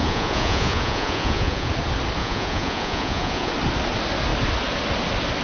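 Steady rush of a large waterfall: Burgess Falls, a cascade of more than 130 feet, pouring down its rock ledges into the plunge pool below.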